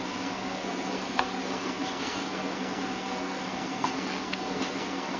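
A steady mechanical hum throughout, with a few soft knife knocks on a wooden cutting board as a chef's knife slices through raw meat.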